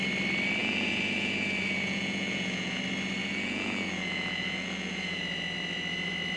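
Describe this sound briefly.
Snow Joe corded electric snow thrower running steadily while throwing snow, its motor giving a high whine over a low hum. It fades gradually as the machine moves farther away.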